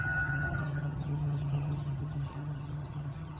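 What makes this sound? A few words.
rooster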